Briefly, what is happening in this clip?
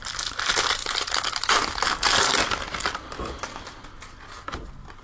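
Foil wrapper of a Panini Prizm basketball card pack being torn open and crinkled by hand.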